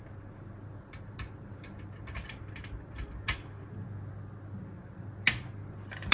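Small Phillips screwdriver turning the screw that joins the antenna's center conductor sections, making scattered light metallic clicks and ticks, with a couple of louder clicks near the end.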